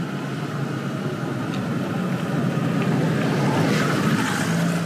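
A motor vehicle running, a steady low engine hum under road noise, growing gradually louder over the first few seconds.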